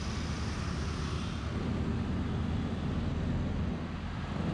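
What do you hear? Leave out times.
Busy street traffic: a steady low rumble of scooters, motorcycles and cars, with short vehicle horn toots several times.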